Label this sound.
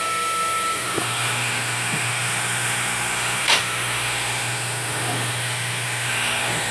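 hair clippers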